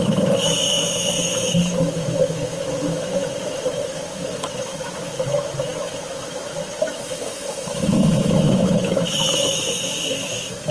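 Scuba diver breathing through a regulator, heard underwater: short hissing inhales and a bubbly exhale rumble at the start and again about eight seconds in, over a faint steady hum.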